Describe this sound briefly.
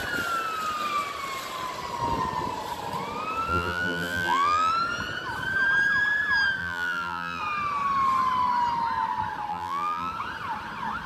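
Fire engine siren wailing.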